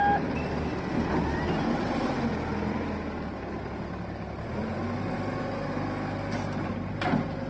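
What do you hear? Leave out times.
Xiniu wheeled excavator's diesel engine running steadily under hydraulic load as the boom and bucket dig and swing, its pitch rising and falling with the work.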